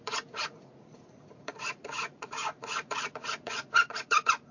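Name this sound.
wood rasping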